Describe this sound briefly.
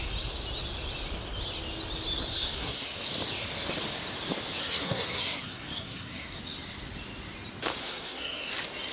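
Woodland songbirds singing in a steady chorus.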